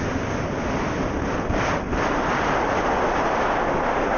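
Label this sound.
microphone rubbing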